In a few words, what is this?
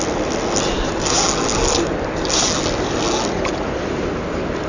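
fishing reel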